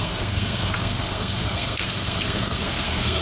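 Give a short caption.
A pot of water boiling gnocchi, a faint steady bubbling, with a few light clicks.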